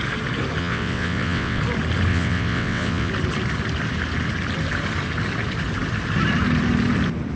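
Steady trickle of running water that stops abruptly near the end.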